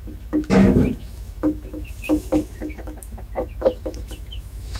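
A small flock of hens clucking softly as they forage: a scatter of short clucks, with one louder, longer call about a second in.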